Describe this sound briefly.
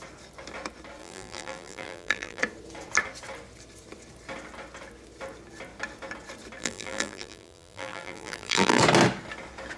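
Hand tools and small metal parts clinking and tapping against a two-stroke motorcycle engine's casing as the pump is taken off during disassembly. The clicks are scattered.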